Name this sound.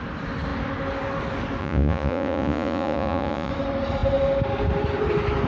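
seat motor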